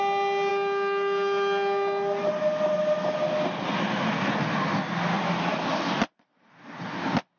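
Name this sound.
train horn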